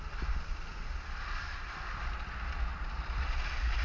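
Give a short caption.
Skis hissing and scraping over packed snow, with wind buffeting the body-mounted camera's microphone as a steady low rumble.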